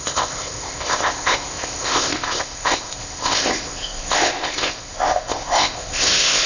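An egrek (long-pole harvesting sickle) is drawn again and again against an oil palm fruit bunch's stalk, giving short sharp cutting cracks every half second or so. About six seconds in, the bunch breaks free with a rush of rustling fronds and lands with a heavy thud. A steady high insect drone runs underneath.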